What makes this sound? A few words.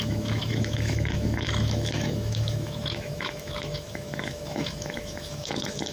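cat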